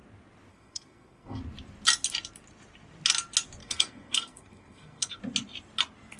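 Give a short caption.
Small nylon zip tie being threaded and pulled tight around a cable on a metal bike rack: several short runs of sharp ratcheting clicks.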